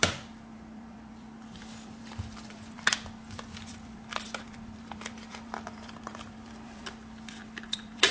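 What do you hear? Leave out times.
Tools and small parts of a Samsung Galaxy Note 4 clicking and tapping as the phone is taken apart.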